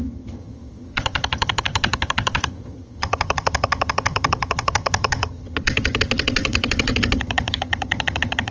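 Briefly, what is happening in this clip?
Mechanical keyboard with stock (unlubricated) Akko V3 Cream Yellow linear switches being typed on fast: a dense stream of key clacks, broken by a few short pauses.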